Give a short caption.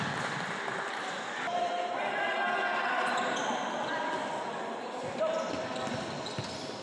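Futsal being played in a large indoor hall: players shouting and calling to one another over repeated thuds of the ball being kicked and bouncing on the court, all echoing in the hall.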